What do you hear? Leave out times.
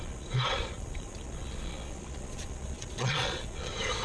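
A man breathing hard and gasping from the burn of Carolina Reaper peppers, with three short voiced gasps.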